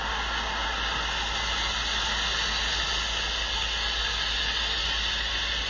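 Steady hiss of background noise, even and unchanging, with no distinct events.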